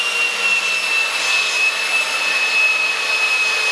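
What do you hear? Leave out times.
Skil belt sander running under load, its coarse 40–50 grit belt sanding across the grain of a pine board with a steady high whine.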